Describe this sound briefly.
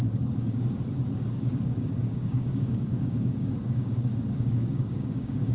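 Steady low rumble of an Airbus A330-200 airliner in flight, engine and airflow noise heard from inside the passenger cabin.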